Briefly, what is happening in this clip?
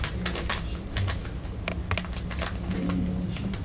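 Irregular crinkling and clicking of newspaper as rough collie puppies scramble and scuff over it with their paws while playing with a plush toy.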